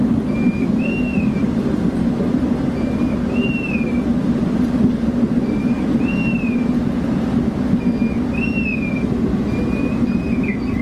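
Steady rush of the Hochstrahlbrunnen's high jets and falling water. A bird calls over it about every two and a half seconds, a short note followed by a rising-and-falling whistle, and gives a quick trill of about six notes near the end.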